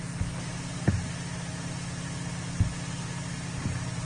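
Steady low hum and faint hiss of the recording's background, with a few short, soft low thumps, the clearest about a second in.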